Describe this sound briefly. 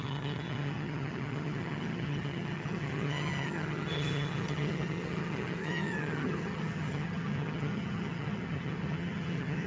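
Persian kitten mewing.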